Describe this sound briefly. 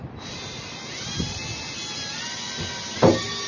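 Cordless drill driving a screw through a hinge into a particleboard lid.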